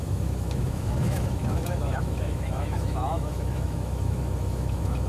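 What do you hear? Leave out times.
Cummins diesel engine of a Volvo Olympian double-decker bus, heard from the upper deck as the bus drives.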